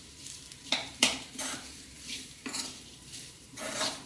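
A spoon stirring small steamed rice-flour dumplings (kuttipathiri) in a stainless steel pan, scraping and clinking against the metal several times at irregular intervals.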